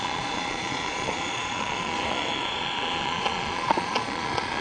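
Steady mechanical hum of room tone with a few faint steady tones in it, and a handful of faint clicks in the second half.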